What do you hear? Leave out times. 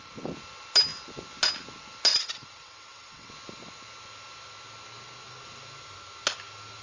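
Hammer blows on a red-hot steel spear head lying on a small round anvil, forging the blade.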